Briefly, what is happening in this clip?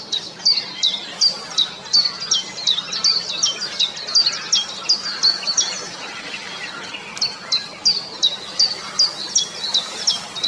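Bird chirping.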